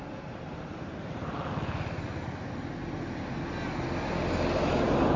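A motor engine running steadily in the background, growing louder toward the end as it draws near.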